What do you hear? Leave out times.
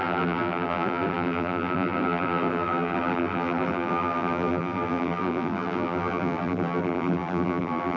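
Boeing 747-8F's four GEnx turbofan engines, loud after touchdown during the landing rollout.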